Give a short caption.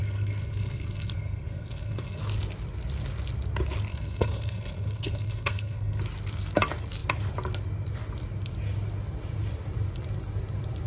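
A utensil stirring and scraping in a bowl.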